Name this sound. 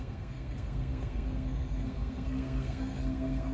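train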